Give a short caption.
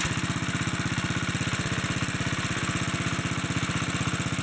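Kohler K91 single-cylinder four-horsepower engine on a 1957 Wheel Horse RJ-35 running steadily, driving the belt and variable speed pulley.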